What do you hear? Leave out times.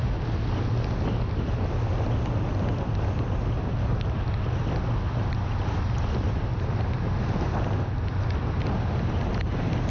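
Wind rushing over a hood-mounted camera and tyres hissing on a wet road as a car drives along a highway in the rain.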